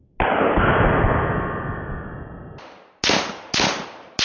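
A muffled, deep boom with two hits close together at its start, fading over about two seconds, then three sharp, loud shots from a semi-automatic .300 Win Mag rifle fired in quick succession, about half a second apart, into steel targets.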